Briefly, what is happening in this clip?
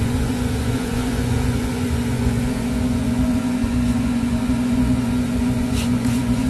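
A steady mechanical hum with a constant low drone that does not change, like a running motor or fan.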